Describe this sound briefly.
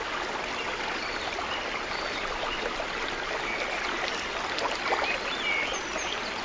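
Steady rushing of running water, like a stream, with short high bird chirps in scattered bursts over it.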